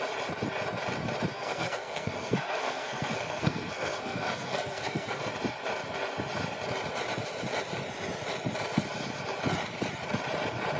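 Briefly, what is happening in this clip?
Wood lathe running steadily with a motor whine, over a dense rough rattle.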